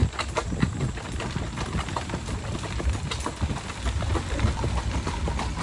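Horse's hooves clip-clopping as it pulls an Amish buggy, with many irregular clicks over the steady low rumble of the buggy's wheels on a gravel lane.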